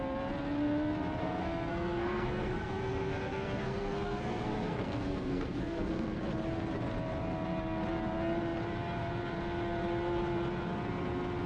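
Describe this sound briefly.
Dirt-track race car's engine heard from inside the cockpit at racing speed.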